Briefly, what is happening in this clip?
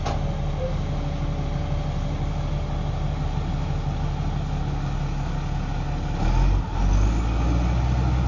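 Heavy diesel engines of a bogged Komatsu D85ESS bulldozer and the Sany SY215C excavator recovering it, running steadily.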